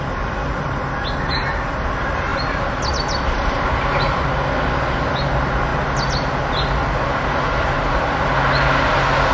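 Indian Railways WDP4D diesel locomotive, with its EMD two-stroke engine, approaching from a distance: a low, steady engine drone and rail noise that slowly grows louder. Birds chirp briefly over it.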